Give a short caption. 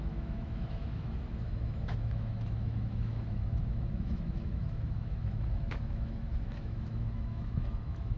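Steady low hum and rumble of outdoor background noise, with a few faint ticks.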